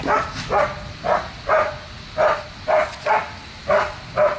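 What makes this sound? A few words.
dog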